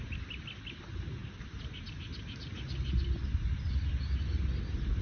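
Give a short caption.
Wind buffeting the microphone outdoors, with a bird giving faint quick series of chirps.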